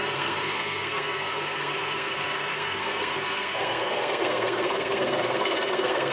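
Bosch benchtop drill press running steadily as a Forstner bit bores a hole into plywood.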